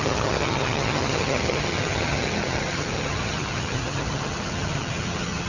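Steady rush of water pouring down the walls of the 9/11 Memorial reflecting pool's waterfall.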